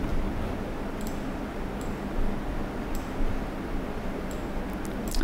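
A few faint, widely spaced computer mouse clicks over low background hiss.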